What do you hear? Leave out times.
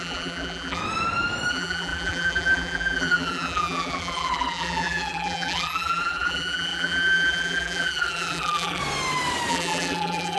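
Emergency vehicle sirens. First a steady siren tone.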